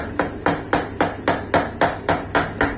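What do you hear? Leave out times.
Kitchen knife cutting a cake in a metal baking tray.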